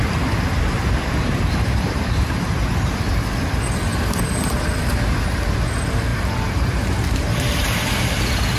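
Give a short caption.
Fountain water splashing steadily into a pool over a low background rumble.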